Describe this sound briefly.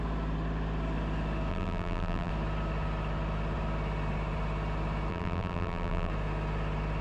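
Kubota compact tractor's diesel engine running steadily at a constant speed.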